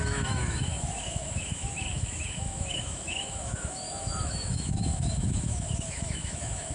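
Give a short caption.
Outdoor ambience of birds calling over and over in runs of short repeated notes, above a steady high insect drone. Swells of low rumbling noise come and go a few times.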